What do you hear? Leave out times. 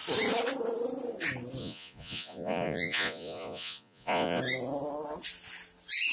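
Two small dogs play-wrestling, growling and whining in several short bouts.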